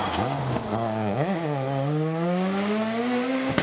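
Peugeot 207 rally car engine at full race pace through a corner: the revs drop sharply as it brakes and downshifts, blip once, then climb steadily as it accelerates out. A sharp crack sounds near the end.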